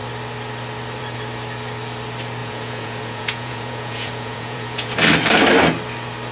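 Steady electrical or ventilation hum in a small room, then a short, loud rustle of handling noise about five seconds in.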